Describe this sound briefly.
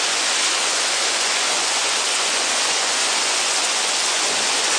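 Fast-flowing river water rushing steadily, a dense even wash of sound with no break.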